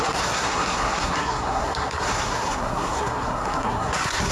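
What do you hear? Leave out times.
River current rushing and sloshing around a wading angler's legs.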